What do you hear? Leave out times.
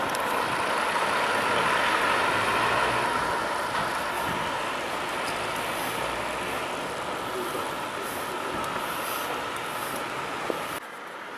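A minibus driving past on a town street.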